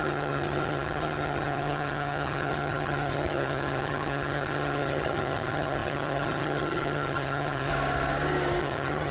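JCB backhoe loader's diesel engine and drivetrain heard from inside the cab while driving: a steady low drone with a higher whine that wavers in pitch a few times.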